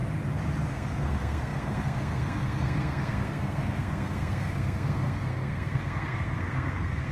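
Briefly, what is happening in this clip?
Steady low rumble of road traffic and running engines, without any distinct passing vehicle.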